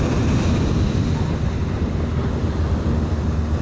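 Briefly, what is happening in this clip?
Ocean surf washing onto the beach, with wind buffeting the microphone as a steady low rumble.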